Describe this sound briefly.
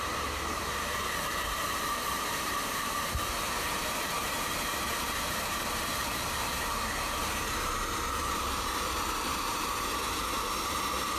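Handheld hair dryer blowing steadily, its whoosh swelling and easing as it is moved around the head.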